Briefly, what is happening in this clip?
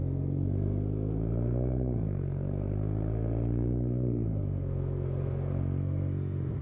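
Volkswagen Touran 1.4 TSI four-cylinder petrol engine heard at the tailpipes through a 60 mm straight-through full exhaust while driving.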